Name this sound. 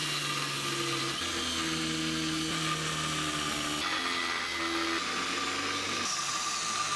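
angle grinder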